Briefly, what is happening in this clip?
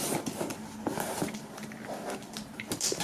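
Plastic shrink-wrap on a cardboard box being slit with a knife and pulled off by hand, giving irregular crinkles and crackles.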